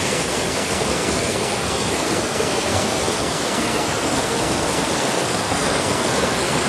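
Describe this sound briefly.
Mountain stream running high and fast over rocks and small cascades.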